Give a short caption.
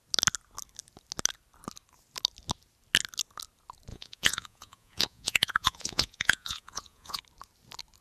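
Wet mouth sounds made right against a wired earphone's in-line microphone: irregular lip smacks, tongue clicks and sucking sounds in quick, uneven runs with soft breaths between them.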